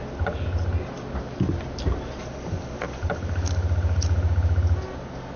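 Scattered light clicks and taps as an iPhone 6 display's flex cables are fitted to the logic board connectors, with two spells of low hum.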